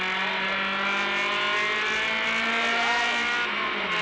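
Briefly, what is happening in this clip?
Honda Civic 1.6 VTi's VTEC four-cylinder engine under throttle on track.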